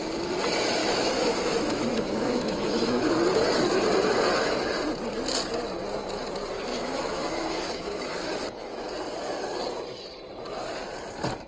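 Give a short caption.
Axial SCX10 III 1/10-scale RC crawler's 540-size 35-turn motor and gearbox whining, the pitch rising and falling with the throttle as it crawls over rock, with tyres scraping and knocking on stone.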